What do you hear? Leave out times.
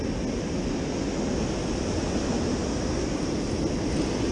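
Ocean surf breaking and washing up the beach, with wind buffeting the microphone.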